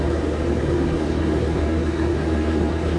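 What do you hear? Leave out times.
A 1000-watt inverter generator runs hard under the load of a 5000 BTU air conditioner switched to cool, with a steady, loud hum.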